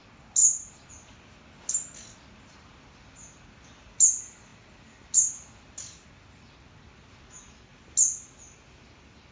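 Caged Thai squirrel giving sharp, high-pitched alarm calls, five loud ones at uneven intervals with fainter ones between, each cut short. This calling is the alarm that the owner takes as a warning of a snake in the house.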